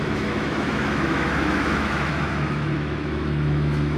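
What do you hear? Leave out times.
Fish deep-frying in a large wok of hot oil: a loud, crackling sizzle.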